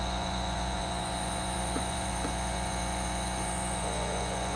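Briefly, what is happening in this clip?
Steady electrical mains hum with faint hiss, and a few very faint ticks.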